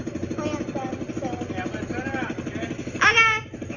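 Side-by-side utility vehicle's engine running steadily with a fast, even low pulse, under faint children's voices and a short loud voice near the end.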